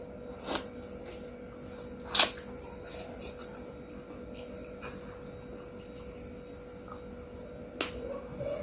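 Close-up eating sounds: quiet chewing and mouth sounds, broken by three sharp clicks, the loudest about two and a half seconds in, and others just over half a second in and near the end.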